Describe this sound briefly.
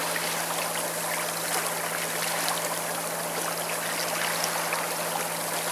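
Steady rush of water along the hull of a moving boat, with a constant low hum underneath.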